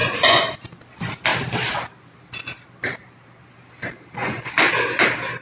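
Light clinks and scrapes of a hanging iron griddle as pieces of dough are set on it by hand, in irregular short bursts, the loudest about half a second in.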